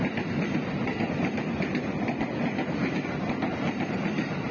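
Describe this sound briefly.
Tokyo Metro 6000 series electric commuter train running through without stopping.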